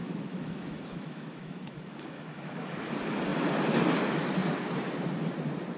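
Surf washing onto a sandy beach, a steady rush that swells to its loudest about three and a half seconds in and then eases, with wind buffeting the microphone.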